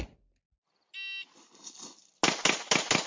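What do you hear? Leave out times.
Handgun shots fired in several quick strings of two to six shots, separated by short pauses.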